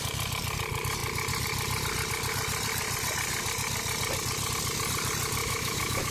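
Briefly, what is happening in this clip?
A small motor running steadily with a constant hum and whine that does not change.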